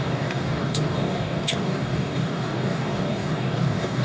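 Steady low hum of a car heard from inside the cabin, with a few sharp clicks.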